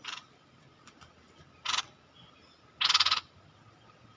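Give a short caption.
Bulbul (Thai nok dok taeng, Malay merbah) calling as a lure bird.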